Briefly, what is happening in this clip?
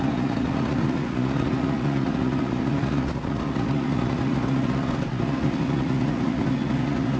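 Kubota tractor's diesel engine running at a steady speed on the road, heard inside the cab as an even, unchanging drone.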